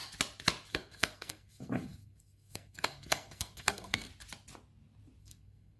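A deck of oracle cards being shuffled by hand, a quick run of crisp card clicks and slaps, several a second, that stops about four seconds in.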